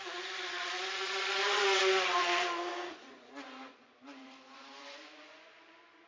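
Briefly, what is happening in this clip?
Subaru Impreza rally car's turbocharged flat-four engine accelerating hard out of a hairpin.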